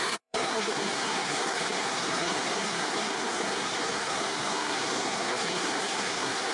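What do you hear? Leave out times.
Steady rushing outdoor background noise, like running water, with a few faint high chirps on top.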